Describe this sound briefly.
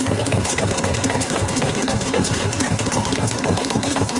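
NK5 single-cylinder hopper-cooled diesel engine running steadily at an even, rapid beat.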